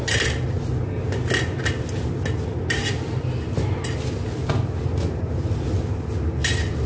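Hands kneading and pressing mashed potato stuffing in a steel plate, with light, irregular clinks of the metal plate as it is worked.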